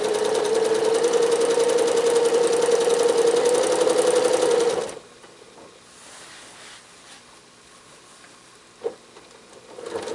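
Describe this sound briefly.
Janome Horizon 7700 sewing machine stitching free-motion quilting. It runs fast in long stretches, its motor pitch rising and levelling off as the speed changes.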